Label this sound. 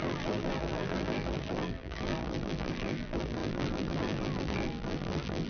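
gunfire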